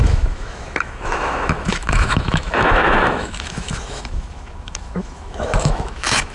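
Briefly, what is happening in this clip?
Scattered knocks and clicks with bursts of crackling rustle from dry grass and brush, picked up by the helmet camera of a motorcyclist who has crashed off the road into roadside vegetation. No engine is heard.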